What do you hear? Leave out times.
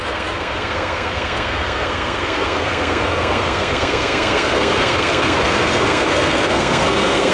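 Steam locomotive D3 639 and its carriages rolling past on the rails.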